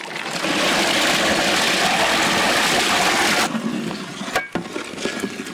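A loud, steady sizzling hiss from a large cooking pot, cutting off suddenly a little before three and a half seconds in. It is followed by quieter bubbling and a ladle scraping and knocking as it stirs a steaming pot of curry.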